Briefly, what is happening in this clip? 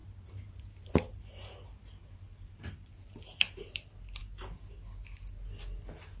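Handling noise from a camera being set up: irregular clicks, knocks and rustles.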